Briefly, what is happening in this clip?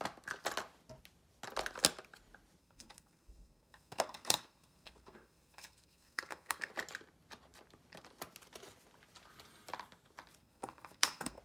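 Handling noise from a plush toy dragon's plastic body shell: irregular clicks, knocks and rustles of fur and plastic as it is turned and gripped in the hands.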